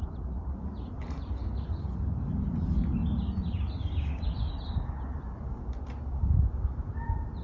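A small bird chirping outdoors, with a quick run of short high notes in the middle, over a steady low rumble.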